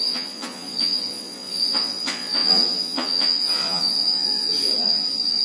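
Chalk tapping and scratching on a blackboard during writing, a series of short sharp ticks, over a steady high-pitched tone that runs throughout.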